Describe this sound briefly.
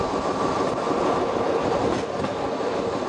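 Open trolley train running steadily along the track, a continuous rumble of wheels on the rails.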